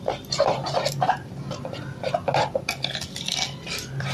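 Thick gram-flour batter being stirred round in a stainless steel bowl: short wet squelches and clicks at an irregular pace.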